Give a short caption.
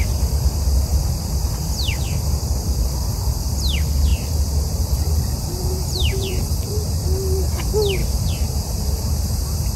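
Steady high-pitched chorus of insects in riverside grass.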